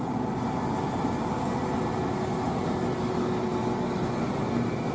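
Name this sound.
diesel train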